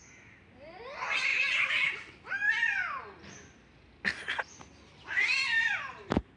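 Two cats yowling at each other in a standoff. Several long calls rise and fall in pitch, with two short sharp bursts between them and a sharp knock near the end.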